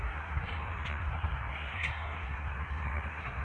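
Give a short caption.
A few short bird calls over a steady outdoor noise bed with a low rumble.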